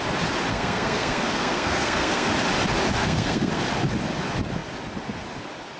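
Ocean surf washing over a rocky shoreline, with wind buffeting the microphone. The sound swells to its loudest about halfway through, then fades away near the end.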